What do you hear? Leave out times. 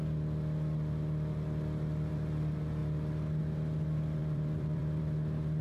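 Mercury Mark 28 two-stroke racing outboard driving a small hydroplane, heard close from the cockpit, running steadily under way.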